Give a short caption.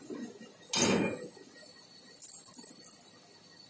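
Dry cat-food kibble landing on a ceramic tile floor.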